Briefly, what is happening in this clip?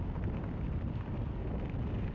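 Wind rushing over the camera's microphone while riding a mountain bike on a dirt track, with tyre rumble and frequent small rattles and knocks from the bike.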